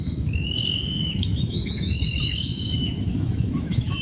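Insects calling in repeated high buzzing phrases of about a second each, over a steady low rushing noise.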